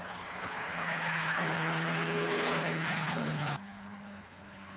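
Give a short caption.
Classic rally cars racing past one after another on a closed tarmac road stage, each engine revving hard, its pitch rising and falling through gear changes as it approaches and passes.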